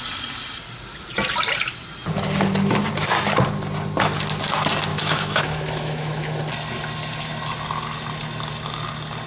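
Kitchen tap running water into a mug, shut off about half a second in, then the clatter of a mug and saucepan being set down on an induction hob and a steady low hum from the hob heating water in the saucepan.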